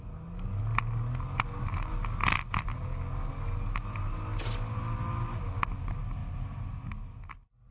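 Twin-turbo V6 of a tuned, roughly 630 hp Nissan GT-R R35, heard from inside the cabin while accelerating hard at full throttle, with several sharp cracks. The sound cuts out briefly near the end, then the engine comes back more quietly.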